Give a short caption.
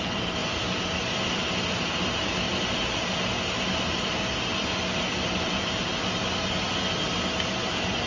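Electric-motor-driven centrifugal pump running steadily: an even mechanical drone with a constant hum and a faint steady whine.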